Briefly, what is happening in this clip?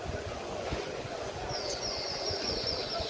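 Uneven low outdoor rumble throughout.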